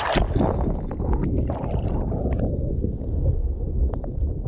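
Water rushing and gurgling around an action camera mounted low on a windsurfing board planing at speed, with a low rumble. About half a second in, the sound turns suddenly muffled as the camera goes into the water and spray, with a few sharp clicks.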